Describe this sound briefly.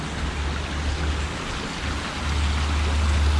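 A small rocky bush creek trickling and splashing over stones, heard as a steady watery hiss.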